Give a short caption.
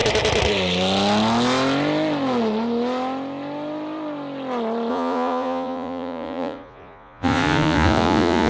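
Porsche 971 Panamera 4S 2.9-litre twin-turbo V6 through a catless Fi Exhaust valvetronic system with the valves open.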